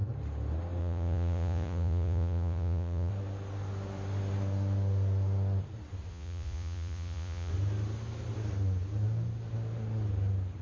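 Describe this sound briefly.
Jet ski engine running under way with water rushing beneath the hull.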